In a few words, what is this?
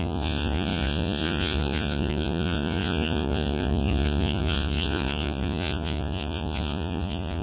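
food wrapper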